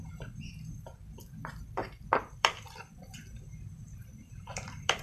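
A plastic spoon stirring thick gram-flour batter in a plastic bowl: wet squelching with irregular clicks of the spoon against the bowl, the sharpest about two and a half seconds in, over a steady low hum.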